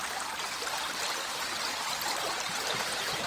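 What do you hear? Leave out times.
Shallow, fast-flowing creek running steadily, an even rushing of water.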